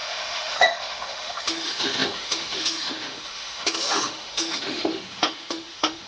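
Garlic-ginger paste sizzling as it fries in hot oil with browned onions in a steel kadai. From about two seconds in, a metal spatula repeatedly scrapes and knocks against the pan as the mixture is stirred.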